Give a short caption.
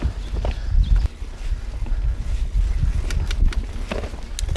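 Mountain bike rolling along a dirt trail: a steady low rumble with many irregular knocks and rattles from the tyres and frame.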